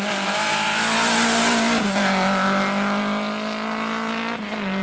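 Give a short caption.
Rally hatchbacks, a Renault Clio and later a Peugeot 206, driven flat out past the microphone, their engines revving high and dropping with each gear change.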